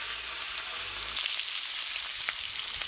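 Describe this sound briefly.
Pieces of rohu fish sizzling as they fry in hot mustard oil in an aluminium kadai.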